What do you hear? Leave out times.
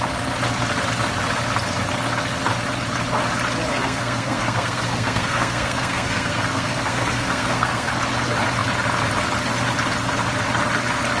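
Battered chicken drumsticks deep-frying in hot oil in a pan: a steady sizzling and bubbling. A few light clicks come through as tongs turn the pieces.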